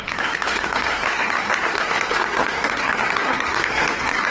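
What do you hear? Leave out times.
Audience applauding.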